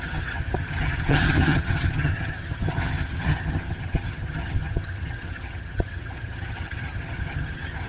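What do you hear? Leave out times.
Skis sliding and scraping over groomed piste snow, with wind rushing over the microphone.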